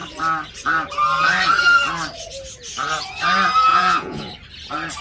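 Domestic geese honking in a rapid series of short calls, several a second, with two brief pauses. They are broody geese just shut off their spoiled eggs, calling in agitation.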